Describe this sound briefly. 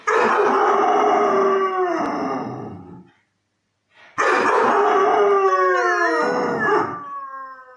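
Irish Red and White Setter howling over and over. Each long howl starts abruptly and slides down in pitch, with softer wavering tones in the pauses between howls.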